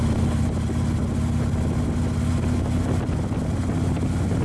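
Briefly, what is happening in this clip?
A vehicle driving at a steady speed on a paved road: a constant engine hum and tyre noise, with some wind noise.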